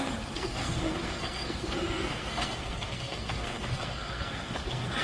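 Homing pigeons cooing: a series of low, repeated coos, with faint high chirps of small birds behind them.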